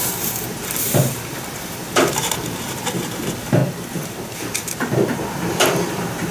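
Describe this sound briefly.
Light plastic clicks, taps and scraping as a small plastic spoon scoops and spreads candy powder in the moulds of a plastic candy-kit tray. The clicks come irregularly, with a few longer stretches of scraping.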